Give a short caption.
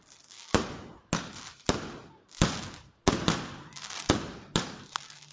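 Aerial fireworks bursting overhead.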